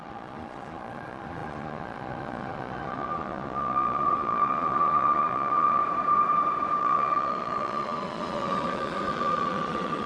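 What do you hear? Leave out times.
Madrid Metro Line 3 train pulling into a station: wheel and motor noise with a whine that falls steadily in pitch as the train slows to a stop.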